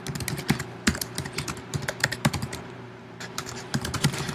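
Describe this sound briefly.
Typing on a computer keyboard: quick runs of keystrokes in three bursts with short pauses between, over a faint steady hum.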